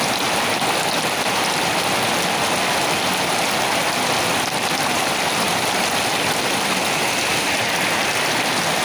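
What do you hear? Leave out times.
Steady rain falling: an even, unchanging hiss with faint scattered drop ticks.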